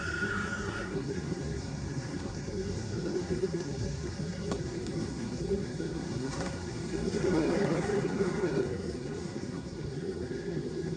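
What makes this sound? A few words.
wok burner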